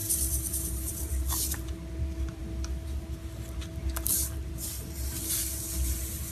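Dry white powder poured from one paper cup into another and pressed down with the fingers, with irregular hissing, scraping and rustling of the powder and the paper cups, and a few small clicks. A steady faint hum runs underneath.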